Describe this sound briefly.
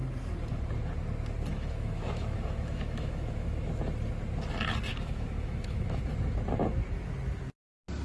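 Diesel excavator engines running under work, heard in three clips cut one after another. The first has a few sharp knocks.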